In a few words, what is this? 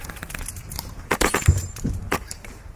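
airsoft rifle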